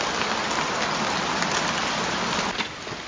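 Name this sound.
rain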